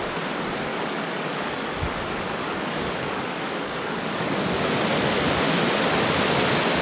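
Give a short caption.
River water rushing over rocks and shallow rapids.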